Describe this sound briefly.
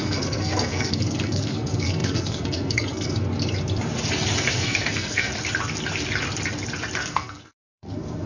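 Deep-frying in a pot of hot oil: a steady sizzle with scattered pops and crackles as sambosas and potato balls fry.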